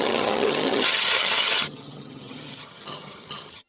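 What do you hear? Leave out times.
Gas torch flames hissing steadily as they heat a kitchen knife red-hot. A sharper hiss and sizzle follows as the hot blade cuts into a foam sponge.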